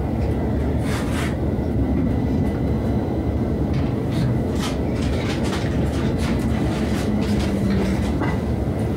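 Steady low rumble inside a Stockholm metro car at its end station, with scattered short clicks and knocks.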